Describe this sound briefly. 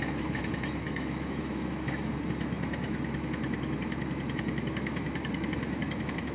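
Hydraulic highway guardrail pile driver hammering a guardrail post into the roadside: a rapid, steady stream of blows.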